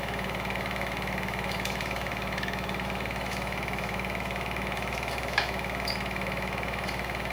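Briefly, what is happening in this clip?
Cine film projector running steadily: a motor and fan hum with a steady whine and faint regular ticks, and one sharper click late on.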